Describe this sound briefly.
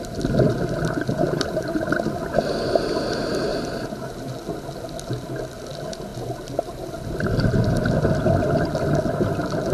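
Scuba diver's breathing heard underwater through the regulator: a long bubbling rush of exhaled air.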